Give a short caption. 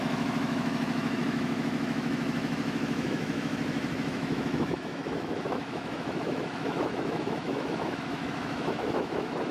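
3.5-litre Buick (Rover) V8 idling steadily, heard up close in the open engine bay.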